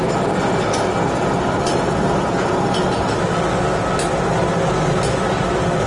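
Gear hobbing machine running, its hob cutting helical teeth into a plastic gear blank: a steady mechanical hum with faint clinks about once a second.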